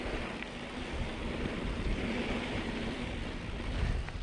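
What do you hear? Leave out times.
Wind buffeting the microphone on a moving bicycle.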